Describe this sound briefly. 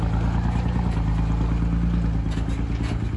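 Diesel truck engine idling steadily.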